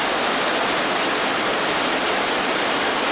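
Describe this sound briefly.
Steady, even hiss with a faint high-pitched whine running through it, the background noise of an old film's soundtrack, with no machine rhythm in it.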